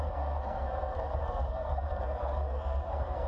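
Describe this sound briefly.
Steady wind rush and road rumble on a handlebar-mounted action camera's microphone while a road bicycle rolls along at speed.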